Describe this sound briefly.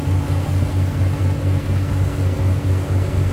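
River cruise boat's engine running at a steady speed, heard on board as a deep, fast-throbbing hum with a few steady higher tones over it.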